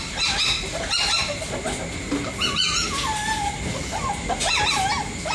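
Caged civets calling: short high-pitched squeaking calls several times over, with a longer wavering call that falls in pitch about halfway through.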